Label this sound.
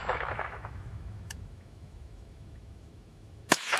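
rifle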